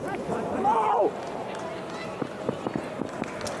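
Open-air cricket-ground ambience: a man's shout from the field in the first second or so, then a few scattered sharp clicks.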